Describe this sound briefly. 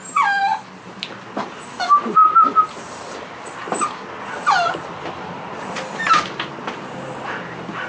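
Cavalier King Charles Spaniel puppies whining and whimpering in short, high, falling cries, over and over.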